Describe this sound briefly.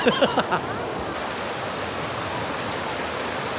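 A fast-flowing river rushing over shallow rock rapids: a steady, even rush of water.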